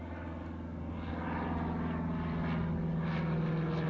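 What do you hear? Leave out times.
A Cessna 152's four-cylinder piston engine and propeller at full power, flying past overhead at about 500 feet.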